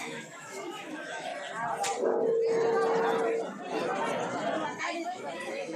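Many people talking at once in a large hall. About two seconds in there is a sharp click, then a steady single-pitched tone that lasts about a second and a half and stands out as the loudest sound.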